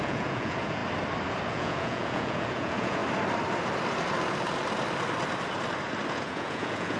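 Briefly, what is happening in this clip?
Custom Coasters International wooden roller coaster train running over its wooden track: a loud, steady rumbling roar.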